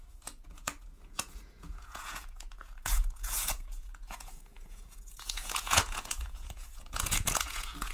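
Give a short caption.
A Panini sticker packet being torn open by hand, the paper wrapper tearing and crinkling in several bursts, with small clicks of the stickers being handled.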